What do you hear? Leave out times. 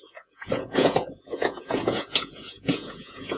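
A hand mixing and kneading flour into a soft butter, egg and oil dough in a glazed clay dish: irregular rubbing and scraping strokes.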